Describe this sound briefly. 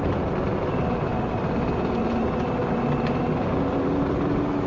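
Skid steer engine running hard under load while a toothed rake attachment pushes pine logs and brush.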